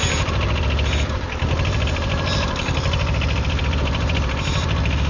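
Arctic Cat diesel ATV engine running steadily under load with a fast, even beat as the machine pushes through pond water. The engine note briefly dips twice.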